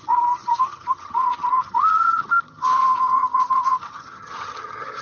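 A person whistling to call dogs: a string of short whistled notes, a higher held note about two seconds in, then a warbling run of notes that stops about four seconds in.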